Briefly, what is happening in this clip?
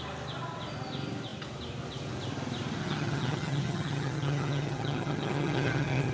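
Outdoor ambience.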